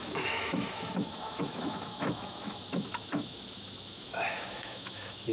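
Scattered light taps and clicks of a hot glue gun and a plastic bottle working against screen wire on a plastic tote floor, over a steady high-pitched drone.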